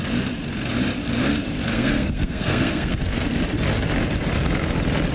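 DLE 55 single-cylinder two-stroke petrol engine of a large radio-controlled aerobatic model plane idling steadily on the ground.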